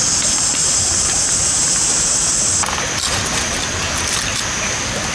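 Steady high buzzing of forest insects, narrowing to a thinner single-pitched buzz about three seconds in, with scattered sharp clicks and small knocks of dry twigs being handled and laid on charcoal.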